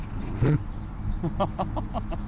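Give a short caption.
Two Bichon Frisé dogs squabbling with each other, barking and yipping.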